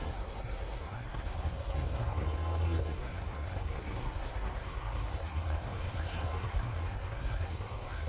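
Onboard sound of a motorcycle riding slowly through city traffic: its engine running with a steady low rumble and wind noise on the camera microphone, a bus running close alongside. It grows a little louder about one and a half to two and a half seconds in.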